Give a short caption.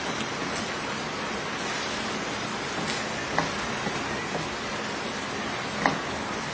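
Chicken and mixed vegetables sizzling steadily in a frying pan.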